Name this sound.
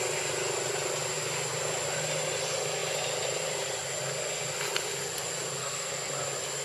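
ambient noise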